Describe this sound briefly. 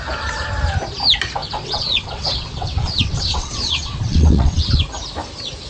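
Chicks peeping nonstop in quick, high, falling chirps, with a hen clucking now and then. A couple of sharp clinks of spoons on plates stand out late on.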